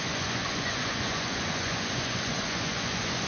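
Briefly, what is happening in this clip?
Heavy waterfall pouring down: a steady, loud rush of water that does not let up.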